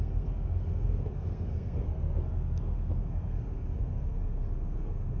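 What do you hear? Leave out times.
Steady low outdoor rumble.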